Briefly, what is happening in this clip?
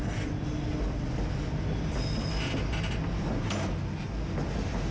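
White Pass & Yukon Route passenger train rolling along the track: a steady rumble and clatter of wheels on the rails, heard from the car's open platform.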